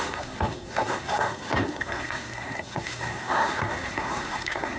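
Red silicone spatula stirring shredded cabbage, carrot and grated cheese in a bowl: soft scraping with irregular knocks against the bowl, the sharpest about half a second and just under two seconds in.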